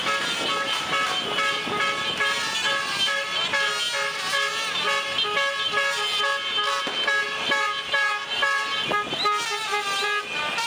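Vehicle horns honking over and over, short and longer blasts overlapping one another, over the noise of a passing procession of cars and motorbikes.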